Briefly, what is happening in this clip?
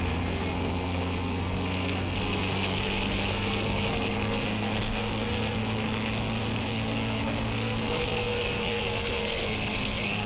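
Honda CB750's inline-four engine running under way, with a steady rush of wind and road noise.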